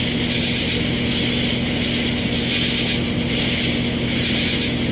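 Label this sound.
katydid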